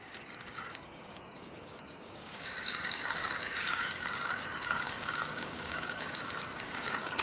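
Fishing reel being wound in, starting a couple of seconds in: a steady whirring with a wavering tone and fine rapid clicking as the line is retrieved.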